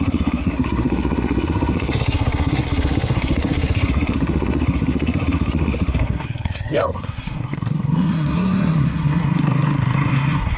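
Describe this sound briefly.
Yamaha YZ250F dirt bike's four-stroke single-cylinder engine running under load as it is ridden, its pitch rising and falling with the throttle.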